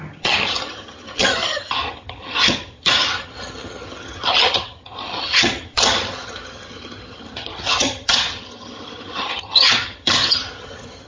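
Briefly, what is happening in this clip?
Fingerboard tricks on a wooden desk top.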